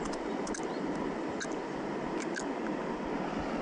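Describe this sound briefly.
Scattered sharp clicks and scrapes of handling, as a freshly caught roach and the fishing tackle are dealt with, over a steady rushing background.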